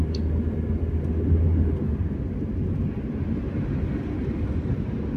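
Cabin noise of a Daihatsu Terios driving: a steady low rumble of engine and tyres on the road, heard from inside the car. The deepest hum eases off about two seconds in.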